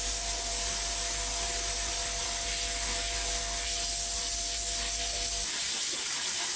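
Airbrush spraying paint: a steady, high air hiss from the gun held close to the canvas. A faint steady hum underneath stops about five and a half seconds in.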